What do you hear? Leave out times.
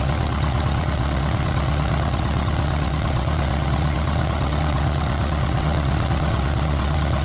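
Piper PA-28 Cherokee Warrior's four-cylinder piston engine idling steadily at ground idle, a constant low hum with no change in engine speed.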